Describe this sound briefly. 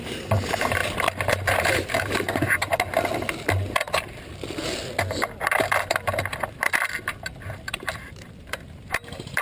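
Footsteps crunching through dry leaves and undergrowth, with the airsoft M249 and its sling rattling against the gun-mounted camera: irregular crackling and clattering.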